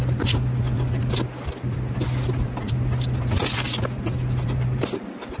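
Scissors cutting out paper squares: four sharp snips spaced a second or more apart, over a steady low hum.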